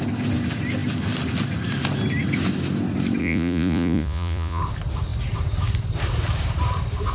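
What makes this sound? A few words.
straw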